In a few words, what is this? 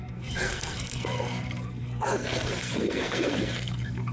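fish splash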